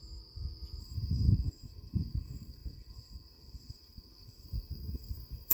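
Insects buzzing steadily with faint chirps about twice a second, over a low rumble of wind on the microphone. Near the end comes a single sharp click: the pump's pressure switch snapping its contacts open at 60 PSI and cutting power from the solar panel to the pump.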